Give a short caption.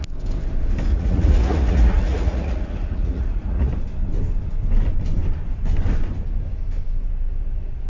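A moving bus heard from inside.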